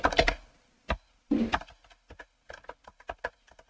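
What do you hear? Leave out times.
Typing on a computer keyboard.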